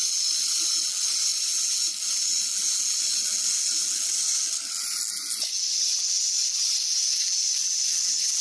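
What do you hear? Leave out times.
Angle grinder with a cut-off disc cutting through welded wire mesh: a steady high hiss.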